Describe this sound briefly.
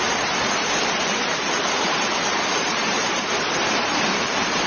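Heavy downpour with hail, a loud, steady, dense hiss of rain.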